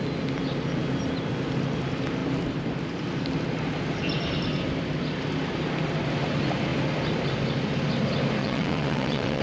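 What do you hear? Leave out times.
Steady low engine drone under a wash of rain and outdoor noise.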